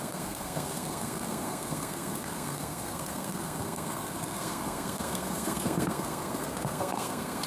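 Steady soft rushing of alcohol stoves burning under chimney starters packed with Oga binchotan charcoal, with a few sharp clicks and knocks about six and seven seconds in.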